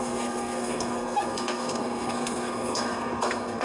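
A spoon scraping and clicking against a stainless steel pot as rice pilaf is stirred: a few light, scattered clicks over a steady low hum.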